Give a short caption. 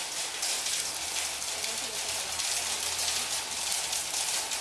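Rain falling steadily on a metal building's roof, a dense even patter, with a low hum underneath.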